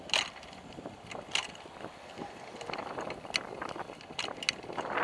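A bicycle rattling as it is ridden: scattered sharp clicks and knocks, a second or so apart, over rolling and wind noise that grows louder near the end.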